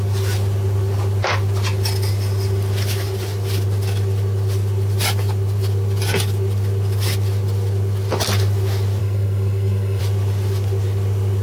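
A few sharp taps and clicks as a steel ruler, pencil and MDF board are handled and set down on a wooden table. The loudest tap comes about one and a half seconds in. A steady low electrical hum runs underneath.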